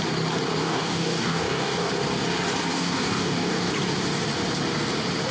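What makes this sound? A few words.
ambient noise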